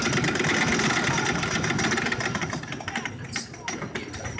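The Beast's wooden roller coaster train rolling along its track: a sudden loud rushing rattle full of clacks that thins after about two seconds into scattered clacking.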